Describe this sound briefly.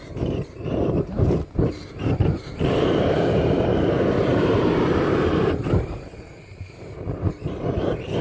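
Handheld gas torch on a canister burning with a steady rushing hiss as it lights wood in a camp grill. It cuts in and out a few times.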